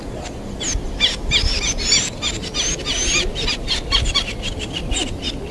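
Birds chirping and twittering, with a busy run of quick gliding chirps in the first half that thins out to scattered calls, over a steady low rumble.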